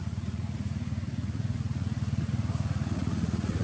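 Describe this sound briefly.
A small engine running steadily with a low, rapid pulsing.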